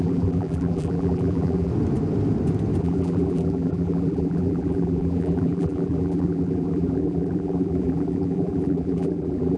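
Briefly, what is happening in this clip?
Inside the cabin of a Bombardier DHC-8 Q400 turboprop landing: the steady drone of its propellers, with a strong low hum.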